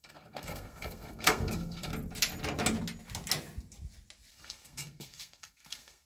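Metal-framed door with wired-glass panels being pulled open, scraping and rattling for about four seconds with several sharp knocks, then a few faint taps.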